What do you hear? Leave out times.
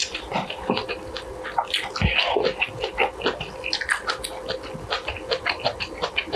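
Close-miked chewing of braised kimchi and rice: many quick, irregular wet smacks and clicks of the mouth, with a couple of dull knocks.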